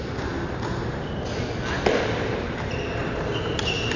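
Table tennis ball clicking a few times off the bats and table as a point is served and played, faint over a steady background hiss.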